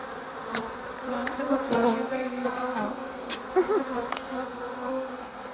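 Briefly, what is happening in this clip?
Honey bees buzzing around an open hive: a steady hum, with single bees passing close by and rising and falling in pitch. A few light knocks sound over the hum.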